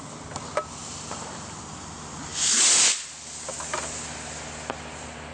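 Model rocket motor hissing after launch: one short, loud, high-pitched hiss about two and a half seconds in, lasting under a second, with a few faint clicks around it.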